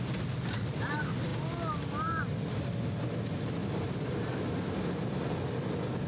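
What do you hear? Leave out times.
Jet airliner cabin noise: a steady, loud, low drone of the engines and airflow.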